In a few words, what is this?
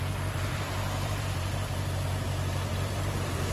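motorcycle engine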